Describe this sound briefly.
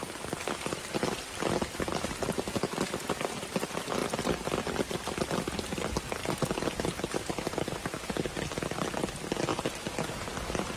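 Heavy rain falling.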